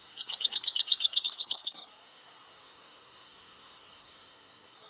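European goldfinch singing a fast run of quick repeated notes, about a second and a half long, that climbs into higher notes at the end. Faint chirps are heard behind it.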